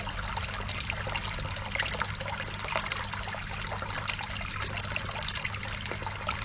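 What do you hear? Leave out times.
Water trickling and splashing steadily into a garden koi pond, with a steady low hum underneath.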